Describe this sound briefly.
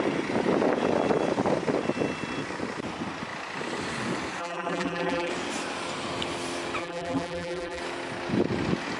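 Heavy diesel dump truck running while its bed tips a load of soil.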